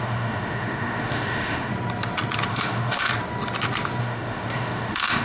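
Small plastic-bodied IC chips clicking and clattering as fingers rummage through them in a clear plastic storage tray. There are a few light clicks around the middle and one louder clatter near the end.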